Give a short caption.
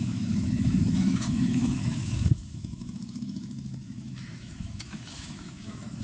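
A motor vehicle engine running close by.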